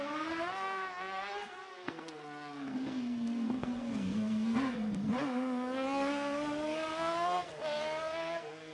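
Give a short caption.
Modified Fiat 500 race car driven hard, its engine revving high and rising and falling again and again as it shifts and brakes through the turns.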